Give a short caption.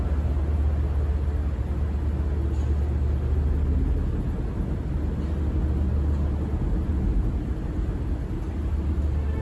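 Steady low rumble of engines idling at the crossing.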